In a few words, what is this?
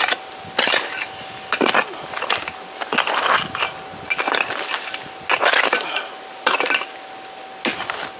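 pick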